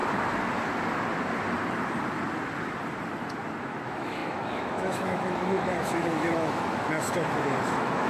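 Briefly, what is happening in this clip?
Steady road traffic noise from cars passing on the adjacent street, swelling and easing as vehicles go by.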